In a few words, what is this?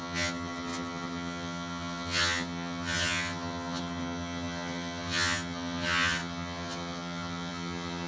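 packing tape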